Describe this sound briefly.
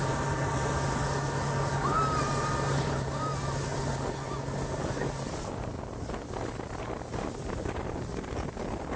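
Outboard motor running steadily at speed while towing, over wind buffeting the microphone and the rush of the wake.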